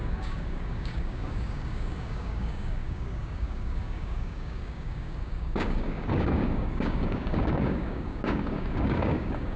Kaohsiung City, Taiwan - Fireworks sound
Fireworks sound, Traffic Sound, In the parking lot
Sony PCM D50+ Soundman OKM II